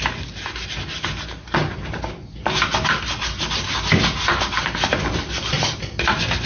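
A brush scrubbing caked-on old grease off the metal side housing of a manual reel mower in quick back-and-forth strokes, with a short pause about two and a half seconds in.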